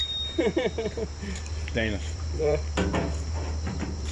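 Insects trilling steadily, with one high steady tone that stops about half a second in, under a few short spoken words and small clicks.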